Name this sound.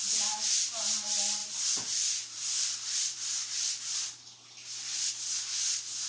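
scrub brush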